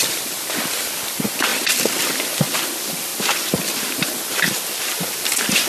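Footsteps on a dirt trail strewn with dry leaves: faint, irregular crunches and scuffs, with one sharper click about one and a half seconds in.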